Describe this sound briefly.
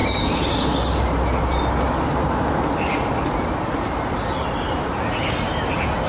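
Small birds chirping and calling in short high notes over a steady outdoor background hiss.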